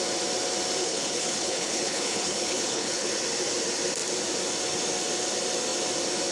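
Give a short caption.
Loud electric fan running steadily: an even rush of air with a faint steady whine.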